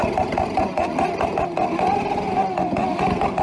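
Motorcycle engines with tall open stovepipe exhausts held against the rev limiter, the "rupture" that bikers stage. A steady high-revving note is chopped by rapid cutouts and pops from the exhausts, which spit flames.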